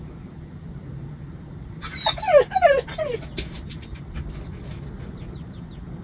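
Husky whining in a short burst of 'talking': a few quick whimpers that fall in pitch, about two seconds in, over a low steady hum.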